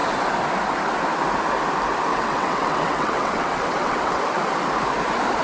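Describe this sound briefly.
Shallow river water running over stones, a steady rushing.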